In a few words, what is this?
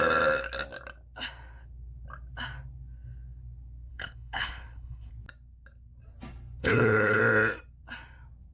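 burp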